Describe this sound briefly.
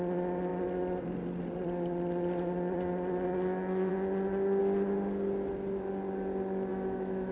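Honda CBR600RR's inline-four engine through a Leo Vince aftermarket exhaust, pulling at steady high revs under way. Its note sags a little and climbs back a couple of times as the throttle is eased and rolled on again.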